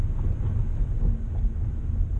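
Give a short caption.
A car driving slowly on a city street, heard from inside the cabin: a steady low rumble of engine and tyre noise.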